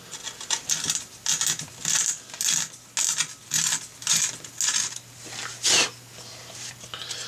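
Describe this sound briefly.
An X-Acto hobby knife scraping at the edges of holes in a fiberglass circuit board in quick, short, irregular strokes, mixed with small clicks as the board is handled and tried against the plastic faceplate.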